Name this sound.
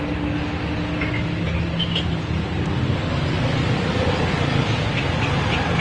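motor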